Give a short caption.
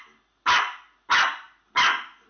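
Shih Tzu puppy barking.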